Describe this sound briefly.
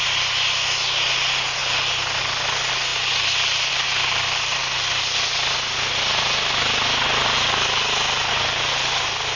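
AgustaWestland AW139 helicopter's twin turboshaft engines and rotors running steadily on the ground, with no change in pitch or level.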